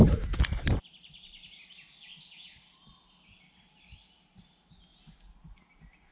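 A runner's footfalls close to a handheld camera, loud and rhythmic, cutting off abruptly about half a second in. Then a quiet forest with small birds chirping and faint, soft footfalls.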